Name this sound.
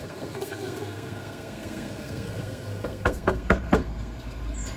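door knock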